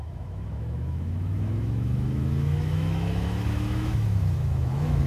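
Car engine and road noise heard from inside the cabin, fading in and rising slowly in pitch as the car accelerates, then holding steady near the end.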